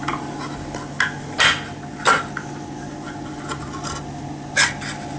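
A metal fork scraping and clicking against an opened tin can of tuna on a plate: four or five short, sharp scrapes and knocks, the loudest about one and a half and two seconds in, with another near the end.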